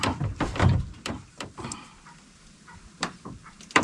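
Irregular knocks and clicks: a dense run with low thumps in the first two seconds, then a few scattered sharp clicks, the loudest near the end.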